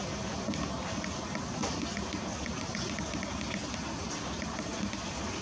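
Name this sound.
clicks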